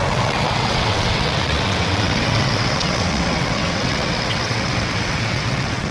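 Steady outdoor background noise, a low rumble with hiss, with a few faint clicks.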